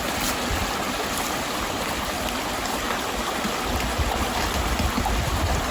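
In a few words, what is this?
stream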